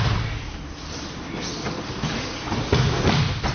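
Thrown aikido partners landing on the dojo mats in breakfalls: one loud thud just after the start and several more near the end.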